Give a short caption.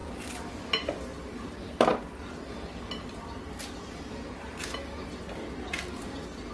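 Kitchen tap water running into a bowl of okra pods as hands rub them clean under the stream.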